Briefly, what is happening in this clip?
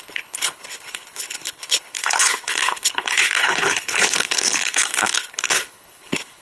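Sealed lid being peeled off a plastic dessert cup.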